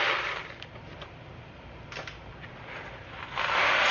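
Dry boxed macaroni pasta poured from a cardboard box into a pot of boiling water: a short rattling rush just after the start, then a louder, longer one of about a second near the end.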